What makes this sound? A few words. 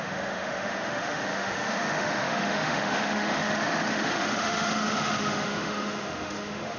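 fire truck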